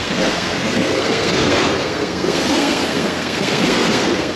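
Small waves washing on a sandy shore, an even swelling hiss, with wind buffeting the microphone.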